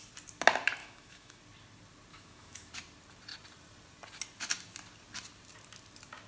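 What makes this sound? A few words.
monkey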